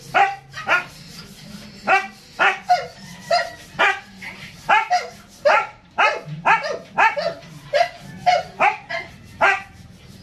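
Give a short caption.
A dog barking repeatedly.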